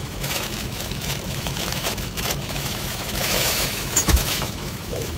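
Plastic parcel packaging crinkling and rustling faintly as it is handled and pulled open, with a louder rustle about three and a half seconds in and a soft thump just after four seconds.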